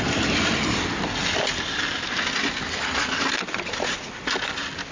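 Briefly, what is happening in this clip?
Plastic clicks and scraping as the fuel-door latch of a 2006 Chevrolet Aveo is worked out of its housing and handled with gloved hands.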